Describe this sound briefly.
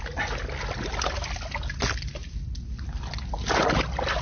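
Wet mud squelching, sucking and sloshing in irregular bursts as hands dig and scoop in a deep, water-logged mud hole.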